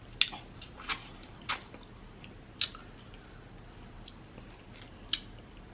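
Close-up eating sounds from a mukbang: about five short, wet, sticky clicks and smacks, spread out, from chewing and from peeling a sauce-coated boiled shrimp by hand.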